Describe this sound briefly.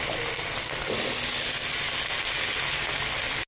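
Diced potatoes sizzling in hot oil in a steel kadhai with mustard and fennel seeds: a steady frying hiss with scattered sharp crackles and pops.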